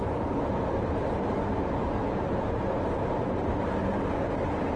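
Inside a JR Hokkaido 733 series 3000-subseries electric multiple unit running along the line: steady rolling noise with a faint steady hum underneath.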